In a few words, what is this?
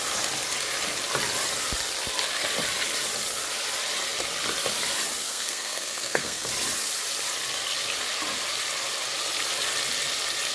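frying onions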